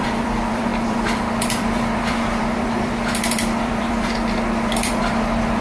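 Computer mouse button clicks in three short groups: a pair, then a quick run of three or four, then another pair, over a steady low hum.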